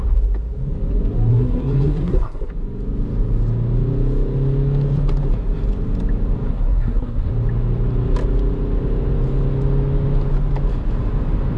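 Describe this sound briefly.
Kia Optima SW's 1.7 CRDi four-cylinder turbodiesel heard from inside the cabin under acceleration.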